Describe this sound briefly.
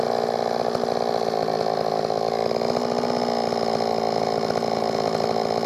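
Solo 616 VA two-stroke chainsaw running steadily at speed.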